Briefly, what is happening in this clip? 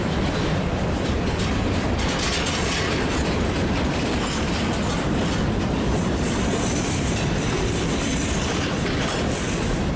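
BNSF covered hopper cars of a grain train rolling past close by: a steady rumble of steel wheels on rail with repeated clickety-clack as the trucks cross rail joints.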